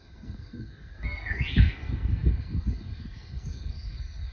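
Birds calling outdoors: a short whistle and then a quick rising call about one and a half seconds in, with faint high chirps after it, over an uneven low rumble of wind on the microphone.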